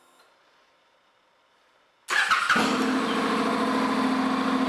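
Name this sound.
motorcycle engine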